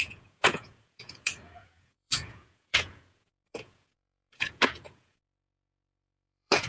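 Plastic building bricks and parts clicking and knocking against each other as they are handled and fitted together: about a dozen separate clicks, spaced irregularly, then a denser clatter of handling noise near the end.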